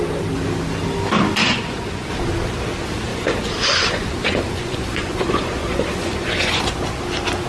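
A few knocks and clicks from objects being handled, the loudest a close pair about one and a half seconds in, with smaller taps and a soft rustle later.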